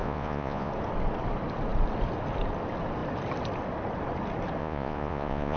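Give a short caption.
Steady rush of a river current and surf, with wind gusting against the microphone.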